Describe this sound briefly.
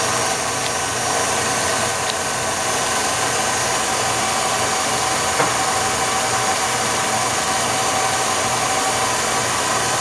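Steady, unchanging hum and hiss of an 8mm film projector running.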